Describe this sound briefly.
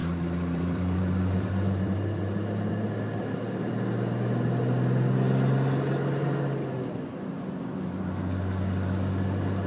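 Turbocharged Nissan RD28 2.8-litre straight-six diesel, heard inside the cab through a 3-inch exhaust with no mufflers.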